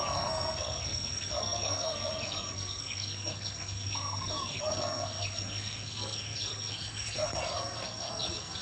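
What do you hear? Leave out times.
Outdoor animal ambience.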